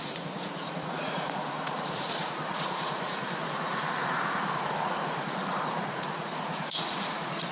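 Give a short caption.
Insects chirping in a steady, high, pulsing trill throughout.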